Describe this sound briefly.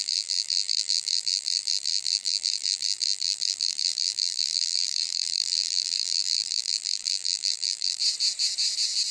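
Cicadas singing: a steady, high-pitched, rapidly pulsing buzz.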